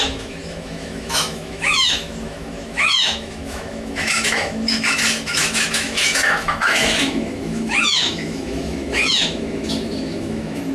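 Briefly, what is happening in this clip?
Five short high calls, each gliding quickly downward in pitch, like an animal or bird call.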